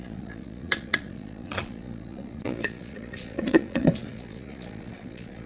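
Wooden chopsticks clicking against the inside of a glass jar while a coarse lemongrass-and-lemon mix is stirred, then a burst of louder knocks and clicks as a plastic clip-lock lid is fitted onto the jar.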